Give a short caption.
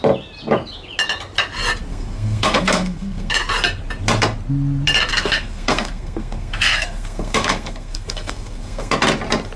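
Crockery and cutlery clinking and clattering irregularly as dishes are handled at a kitchen counter, with a few dull knocks among the clinks.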